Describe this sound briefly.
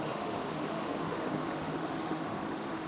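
A pack of dirt-track racing karts running laps, their small engines at high revs.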